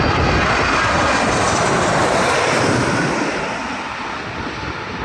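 Twin-engine widebody jet airliner on final approach with gear down, its engine noise loud as it passes low overhead, then fading steadily over the last two seconds as it moves away toward the runway.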